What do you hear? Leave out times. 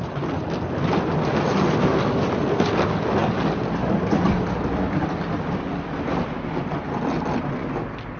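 Rolling suitcase wheels on paved ground.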